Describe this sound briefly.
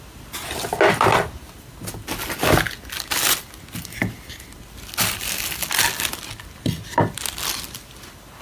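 Plastic wrapping and bubble wrap crinkling and rustling in short bursts as a vacuum's hose and attachments are pulled out of a cardboard box, with a few light knocks of plastic parts.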